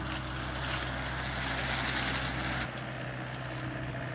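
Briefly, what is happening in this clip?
AFE RDM34 Compact disc mulcher on a John Deere compact excavator, spinning and shredding brush, a dense crackling, chewing noise over the excavator's steady diesel engine.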